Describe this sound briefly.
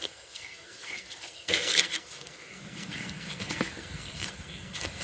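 Fingers handling a phone, rubbing and bumping against its microphone.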